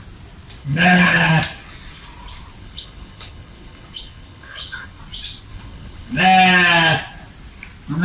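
Sheep bleating three times, long wavering calls, as they crowd in to be hand-fed rambutan leaves. Faint short rustles and clicks come in between the calls.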